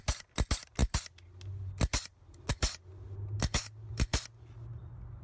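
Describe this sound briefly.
Pneumatic wire cutters snapping through the cross-wires of 14-gauge welded wire mesh, one cut after another.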